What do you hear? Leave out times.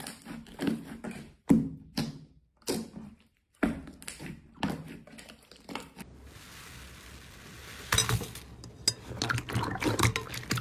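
Hand-played slime. First a dense crackling and crinkling as fingers press into a grainy rainbow cotton slime.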